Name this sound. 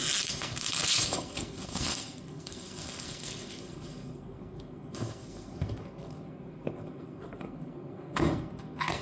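shrink wrap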